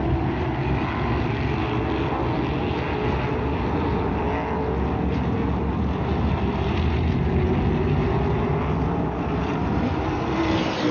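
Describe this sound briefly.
A field of oval-track race cars running laps at racing speed, their engines making a loud, steady sound.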